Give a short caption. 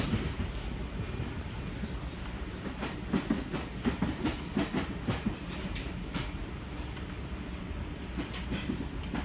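Amtrak Acela Express train running, heard from inside a passenger car: a steady low rumble broken by several bursts of clicking clatter from the wheels on the track.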